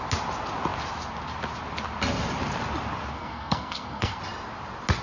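A basketball bouncing on an asphalt driveway: a handful of separate sharp bounces, two close together about three and a half seconds in, over a faint steady outdoor hiss.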